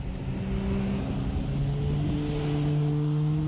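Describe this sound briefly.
Car engines passing close by: a steady hum that rises slowly in pitch, as a car accelerating.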